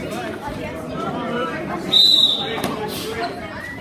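Indistinct voices and chatter echoing in a large gym. A little over two seconds in comes one short, steady, high-pitched squeak.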